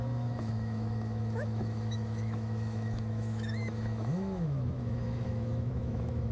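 Car engine running at low revs, heard from inside the cabin as the car creeps forward, a steady hum with one brief rise and fall in revs about four seconds in.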